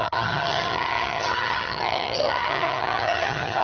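Basketball game in a gym: many voices from the crowd and court echo in the large hall, with low thumps of the ball bouncing on the hardwood about half a second in and again near the end. The sound drops out for an instant near the start.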